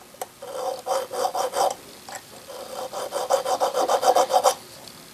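Needle file scraping back and forth across the end of a hardened steel screw, dressing it up, in two runs of quick strokes: a short run about a second in, then a longer one at about five strokes a second.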